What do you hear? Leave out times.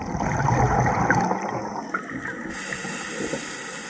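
Scuba diver breathing through a regulator underwater.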